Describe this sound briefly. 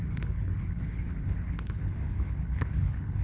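Water-soaked fire-starter fuzz burning after being lit.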